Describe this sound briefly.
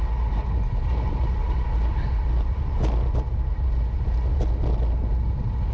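Riding sound picked up by a bicycle-mounted camera: a loud, steady low rumble of wind and road vibration, with a thin steady whine over it and a few sharp knocks.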